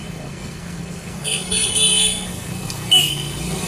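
A vehicle horn honks twice: a longer honk about one and a half seconds in, then a short, sharp, louder toot near the end, over a steady low hum.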